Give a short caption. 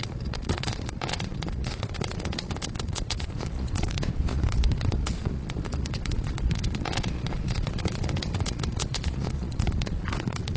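Campfire crackling, with irregular sharp pops and snaps over a steady low rumble.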